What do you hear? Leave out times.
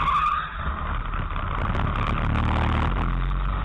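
Racing kart engine heard loud from on board.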